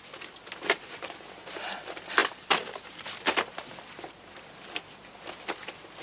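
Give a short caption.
A leather travel bag being handled and packed.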